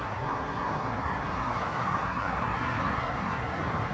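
British Rail Class 56 diesel locomotive engines running steadily, with exhaust haze hanging over the line as one locomotive moves off under the bridge.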